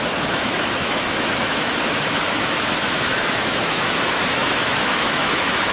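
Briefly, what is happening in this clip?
Steady, even rush of stream water tumbling over rocks in a small cascade.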